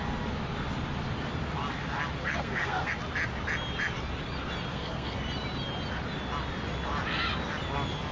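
A flock of Canada geese and other waterfowl calling on a lake, with a quick run of about six short calls a little after two seconds in and more calls near the end. A steady low rumble runs underneath.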